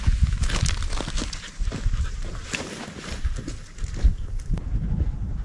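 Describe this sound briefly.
Footsteps crunching irregularly over gravelly dirt and sandstone, with a steady low rumble of wind on the microphone.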